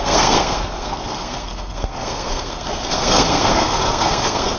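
Thin plastic carrier bag rustling and crinkling as it is handled and held open, in soft swells.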